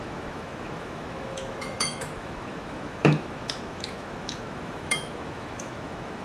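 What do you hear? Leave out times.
Cutlery clicking and clinking against ceramic bowls and dishes while someone eats.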